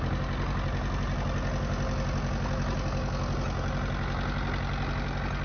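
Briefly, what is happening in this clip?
Komatsu D20P bulldozer's diesel engine running steadily.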